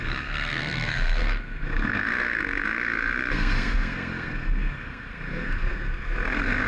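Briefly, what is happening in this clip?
A 2020 KTM 350 XC-F's single-cylinder four-stroke engine is ridden hard, its pitch rising and falling over and over through the gears. Scattered knocks and clatter come from the bike over the rough dirt.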